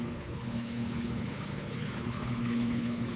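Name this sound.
lawn mower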